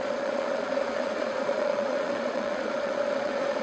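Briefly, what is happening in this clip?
Saucepan of noodles at a rolling boil on a gas hob: steady bubbling and burner noise, with a steady hum-like tone running through it.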